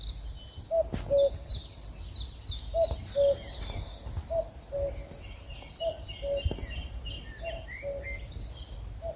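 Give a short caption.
Common cuckoo calling its two-note cuck-oo over and over at a steady pace, each call a higher note dropping to a lower one.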